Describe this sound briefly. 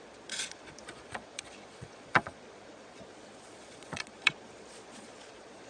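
Small hand saw cutting through thin wooden slats in quick back-and-forth strokes, in several short bursts with pauses between.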